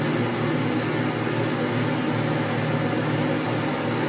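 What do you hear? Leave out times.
Boxford AUD lathe headstock running under a variable frequency drive, a steady whirr of gears, belts and spindle.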